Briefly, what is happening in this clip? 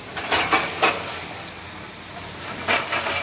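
Construction machinery at work: a steady low engine hum with several bursts of clanking and knocking.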